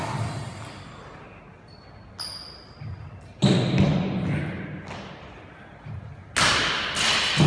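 Thuds of an athlete's feet and body landing on a wooden plyo box and a concrete gym floor during burpee box jump-overs, each ringing out in the echoing hall. Three loud landings come in the second half, the last two about a second apart.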